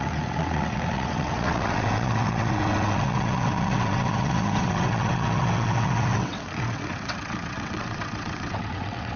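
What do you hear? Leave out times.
A JCB 3DX backhoe loader's diesel engine running under load, with its revs rising and falling as it works.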